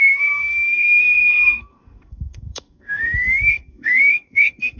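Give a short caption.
A man whistling a tune in short phrases of held notes and a few upward slides, with brief pauses between the phrases.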